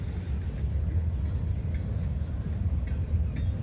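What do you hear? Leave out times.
A train rolling by with a steady low rumble of wheels and cars.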